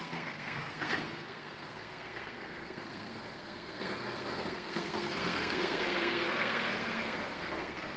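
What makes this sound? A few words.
truck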